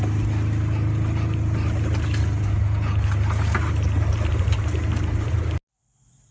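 Open-sided off-road vehicle driving, a steady low engine rumble mixed with wind noise on the microphone. The sound cuts off suddenly about five and a half seconds in.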